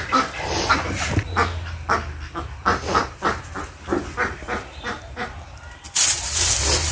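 Ducks quacking repeatedly in short calls. Near the end a louder, even rustling hiss sets in.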